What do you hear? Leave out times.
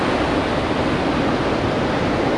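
Ocean surf from a large storm swell breaking and washing up the sand.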